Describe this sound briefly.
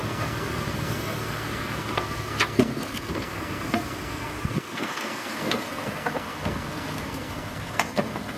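Caterpillar D6D bulldozer's six-cylinder diesel engine running steadily as it works.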